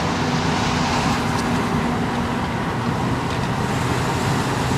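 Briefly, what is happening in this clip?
Steady engine drone and road noise inside a moving car's cabin.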